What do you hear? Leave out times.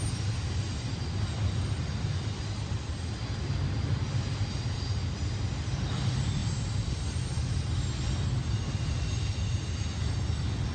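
Double-stack intermodal freight train rolling past, a steady low rumble of wheels and cars on the rails.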